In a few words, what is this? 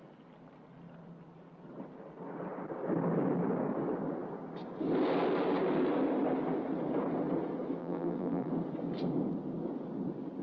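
rumble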